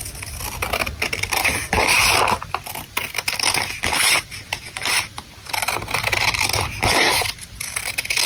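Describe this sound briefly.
Scissors cutting through a strip of paper in an irregular run of short snips, with the paper being handled between cuts.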